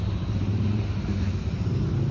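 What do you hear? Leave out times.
Steady traffic noise of a busy city road: a continuous rumble of passing motor vehicles.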